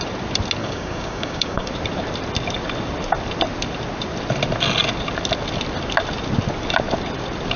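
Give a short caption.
Underwater recording of a band-powered speargun being fired.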